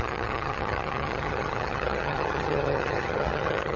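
Helicopter sound, a steady rotor chop with engine noise.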